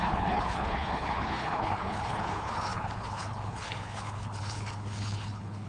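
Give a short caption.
A 1949 John Deere M's two-cylinder engine idling steadily.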